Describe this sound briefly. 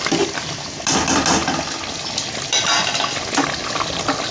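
A steel ladle stirring thick chicken curry gravy in a steel pot, with irregular scrapes and clinks of metal on metal.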